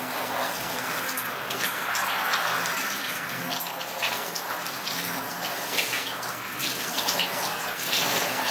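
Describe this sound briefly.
Strong jet from a handheld shower head spraying onto a hooded membrane windstopper suit, water hissing steadily as it hits the fabric.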